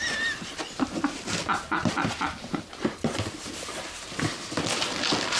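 Rustling, scraping and small irregular knocks of a cardboard gift box and its ribbon being handled and untied, with a brief faint high-pitched whine near the start.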